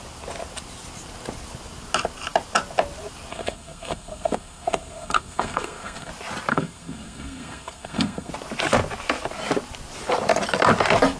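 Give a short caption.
Screwdriver work on an Acura Integra's plastic center console: scattered light clicks and small rattles as the console screws are worked out.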